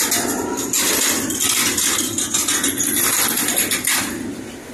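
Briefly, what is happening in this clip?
Metal utensils clinking and scraping against metal pans and trays.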